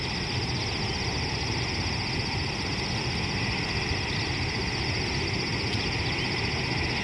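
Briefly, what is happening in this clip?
Steady savanna ambience: a constant high buzzing drone over a low, even rumble.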